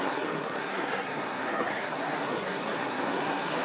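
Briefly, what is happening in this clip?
Boeing 767-300ERF freighter's twin jet engines passing low overhead on landing approach: a broad jet noise that builds to its loudest.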